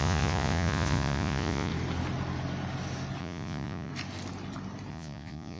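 A road vehicle's engine and tyres passing close by, loudest at first and then fading steadily as it drives away.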